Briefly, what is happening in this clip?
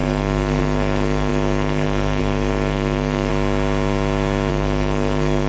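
Steady electrical mains hum with a stack of evenly spaced overtones, unchanging throughout, with nothing else heard over it.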